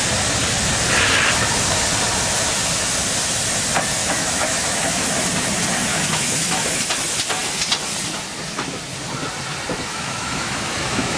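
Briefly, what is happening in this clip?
Steam locomotive approaching with its train.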